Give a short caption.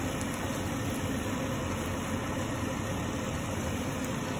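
Pan of spaghetti in tomato sauce cooking on a gas hob, giving a steady, even noise throughout.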